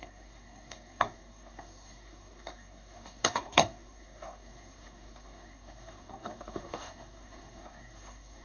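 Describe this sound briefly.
Scattered light clicks and taps as small metal cog embellishments and a hot glue gun are picked up and set down on a plastic cutting mat, over a low steady hum.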